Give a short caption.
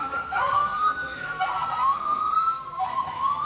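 Police sirens sounding.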